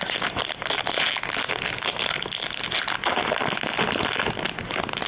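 Foil trading-card pack wrapper crinkling and tearing as it is opened by hand: a dense run of small crackles that stops shortly before the end.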